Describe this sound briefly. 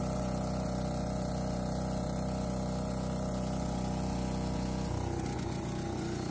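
Lombardini 15LD400 single-cylinder air-cooled diesel generator running at a steady speed.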